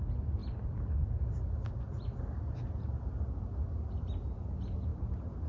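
Small birds chirping faintly, short scattered calls, over a low steady outdoor rumble.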